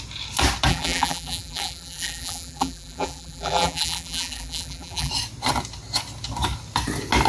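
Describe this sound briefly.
Scattered clicks, taps and light scraping of hands handling a circuit board and its stamped sheet-metal plate in a plastic access-point housing.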